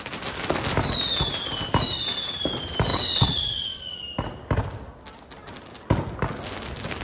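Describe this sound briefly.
Consumer firework cake batteries firing in a chained sequence. There are rapid shots, and in two runs many of them carry loud whistles that each fall in pitch.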